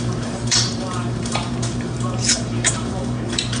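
A handful of small sharp clicks and smacks from people eating pineberries, the loudest under a second in, over a steady low hum.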